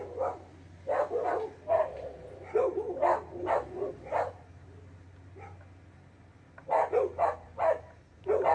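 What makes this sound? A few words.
dog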